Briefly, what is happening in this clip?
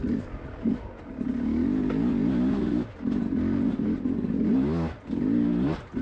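Dirt bike engine revving up and down in short bursts at low speed over rocky ground, with frequent throttle chops as the rider picks through rocks.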